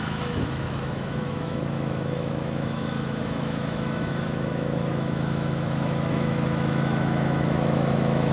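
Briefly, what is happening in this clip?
Engine of a Toro Sand Pro bunker rake running steadily while it drags its rake through the sand.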